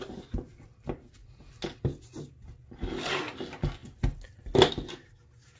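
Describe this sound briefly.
Handling noises on a work table as a pencil is set down, a piece of leather and a small brass oiler cap with its chain are moved, and a pair of scissors is picked up.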